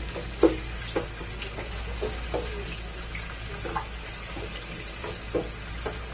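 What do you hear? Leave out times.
Chopped onions sizzling in hot olive oil in a metal pot while a wooden spatula stirs them, with frequent short knocks and scrapes of the spatula against the pot.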